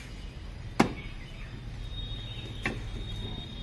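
Two sharp metal knocks about two seconds apart, the first much louder: a flat iron turner striking the iron tawa (griddle) while a roti is turned.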